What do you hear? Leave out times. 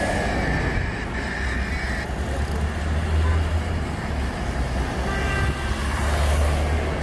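Road traffic passing close by: cars going past with a steady low rumble and tyre noise.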